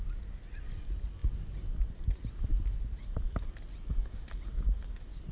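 Climbing rope being pulled in hand over hand and dropped on the rock: irregular light knocks and rustles as the rope runs and slaps, with wind rumbling on the microphone.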